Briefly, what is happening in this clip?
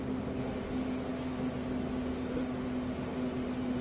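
Steady machine hum with a constant low tone, the background drone of a running appliance such as a fan.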